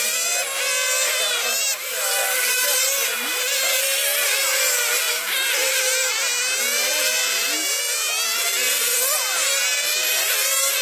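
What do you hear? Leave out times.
Several radio-controlled model racing cars lapping together, their small high-revving engines whining. Each one's pitch rises and falls as it accelerates and brakes through the corners, and the whines overlap without a break.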